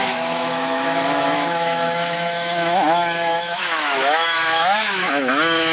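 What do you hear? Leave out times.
Several 50cc mini motocross bike engines buzzing at high revs, pitch rising and falling over and over as the riders open and close the throttle through the track's corners.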